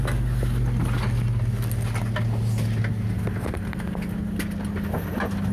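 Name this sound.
aircraft cabin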